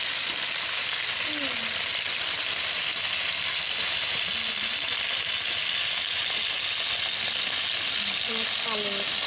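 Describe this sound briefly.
Marinated rui (rohu) fish pieces frying in hot oil in a frying pan: a steady, loud sizzle throughout.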